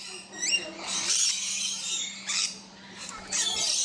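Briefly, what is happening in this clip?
A flock of rainbow lorikeets screeching and chattering without pause, a dense high-pitched din of overlapping calls, over a steady low hum.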